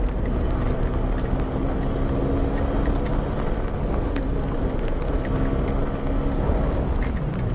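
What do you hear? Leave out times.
TVS Apache RTR 200 4V's single-cylinder engine running as the motorcycle is ridden on a wet road, its pitch rising and falling with the throttle, over a steady hiss of wind and wet-tyre spray.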